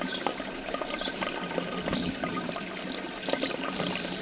A water duct running from a public fountain.